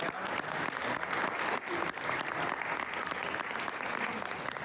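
A crowd applauding, with many distinct hand claps overlapping in an irregular patter that eases slightly near the end.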